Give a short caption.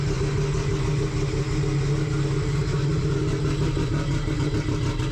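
Sea-Doo RXP-X race jet ski's freshly built Rotax engine running steadily, just after its first start.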